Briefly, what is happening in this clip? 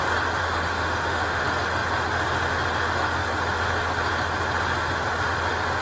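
A river ferry's engine running steadily, a low even drone under a haze of noise.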